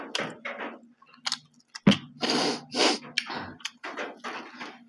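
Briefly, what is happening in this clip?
Close-up eating noises: chewing, lip-smacking and wet crackly mouth sounds from people eating boiled beef and rice by hand, with a few louder knocks against the table, over a faint steady low hum.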